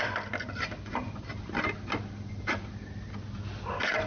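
Thin sheet-metal mounting plate clicking and scraping against the central vacuum unit's metal housing as it is fitted into place by hand: a handful of separate light taps, then a quick cluster of them near the end.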